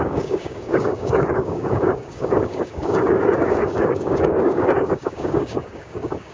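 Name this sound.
wind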